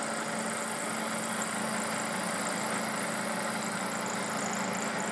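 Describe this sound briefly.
Milling machine spindle running a carbide end mill at 1200 RPM, cutting a stainless steel bolt head.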